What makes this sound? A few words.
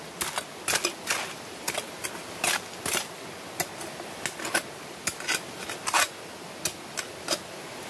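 hoe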